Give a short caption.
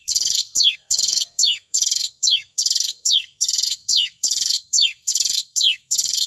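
Male ciblek gunung, a mountain prinia, singing loudly and without pause.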